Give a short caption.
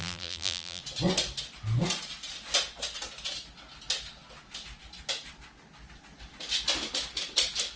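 A dog searching around a room with a wooden floor.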